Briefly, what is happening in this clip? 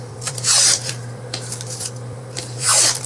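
A paper strip drawn hard along the edge of a letter opener to curl it.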